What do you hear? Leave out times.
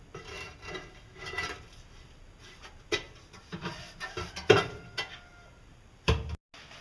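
A metal hand tool scraping and knocking against a mortar-crusted plastic bucket: short scrapes with a few sharp knocks.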